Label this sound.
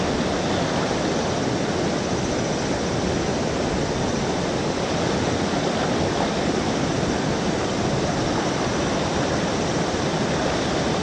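river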